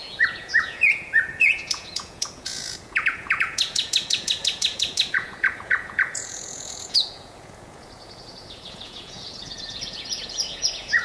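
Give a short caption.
A nightingale singing.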